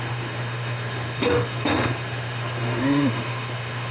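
Sliced sausage frying in butter in a stainless-steel pan with a faint sizzle over a steady low hum; a wooden spoon knocks twice against the pan about one and a half seconds in.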